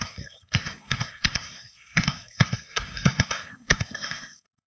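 Typing on a computer keyboard: a quick, uneven run of key presses as a password is entered, stopping shortly before the end.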